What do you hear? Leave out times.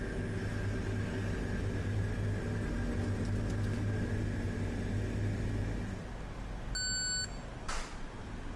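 Convenience-store room tone: a steady hum of refrigerated display cases and air conditioning, gradually growing louder.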